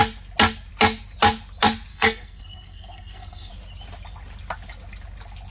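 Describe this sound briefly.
Claw hammer driving nails into a wooden plank.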